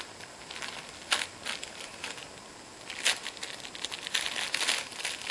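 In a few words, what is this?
crinkle toy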